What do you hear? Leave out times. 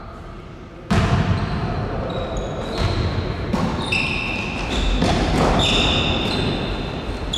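Basketball game on a wooden gym floor: the ball bouncing and sneakers squeaking as players run.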